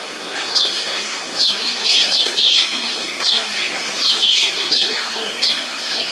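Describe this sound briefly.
Small birds chirping.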